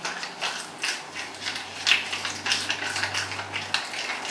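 A plastic face-mask packet being handled and opened, crinkling in short, irregular crackles.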